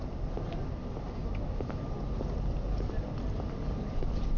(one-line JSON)
{"title": "Swedenborgsgatan, fan noise", "date": "2011-07-17 14:34:00", "description": "A few steps around the corner of the house makes the noise disappear completely. Recorded for World Listening Day 2011.", "latitude": "59.32", "longitude": "18.06", "altitude": "40", "timezone": "Europe/Stockholm"}